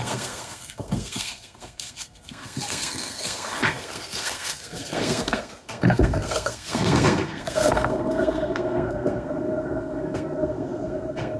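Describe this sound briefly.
A paint-pouring turntable spinning with a canvas on it.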